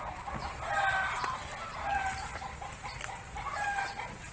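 Chickens clucking: a few short calls spaced about a second apart, over a low rumble.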